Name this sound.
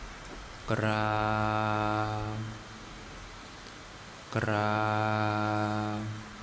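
chanting voice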